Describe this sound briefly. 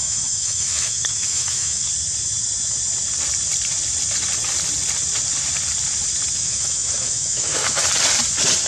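Outdoor ambience.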